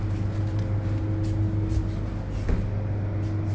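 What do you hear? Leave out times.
Steady low hum of refrigerated display coolers.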